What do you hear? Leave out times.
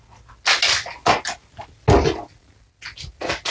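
Paper and cardboard packaging handled and torn open.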